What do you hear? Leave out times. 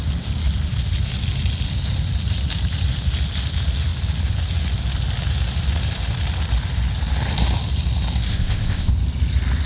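Steady outdoor background noise.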